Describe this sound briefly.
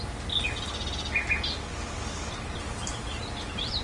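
Small birds chirping on and off in the background over a steady low hum.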